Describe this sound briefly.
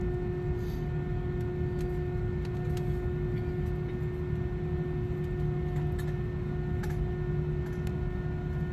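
Inside the cabin of an Airbus A319-132 airliner taxiing after landing: the steady low rumble and constant hum of its IAE V2500 engines at idle.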